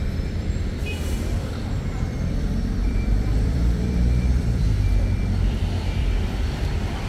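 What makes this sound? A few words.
reversing alarm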